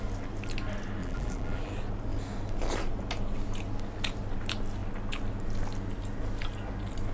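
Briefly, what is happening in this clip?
Close-miked chewing and wet mouth clicks of someone eating rice with dal and soya chunk curry, with squishes of fingers mixing the rice on a steel plate, over a steady low hum.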